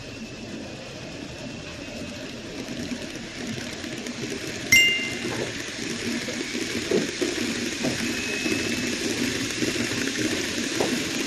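N gauge model container freight train running on the layout track, its wheel and motor noise growing louder as it comes close and passes by. A sharp metallic ding about four and a half seconds in.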